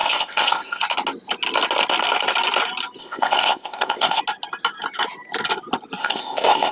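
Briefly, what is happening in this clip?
Irregular clicks, taps and scrapes of plastic and metal as a TOA horn speaker's driver unit is handled, unbolted and lifted off its housing.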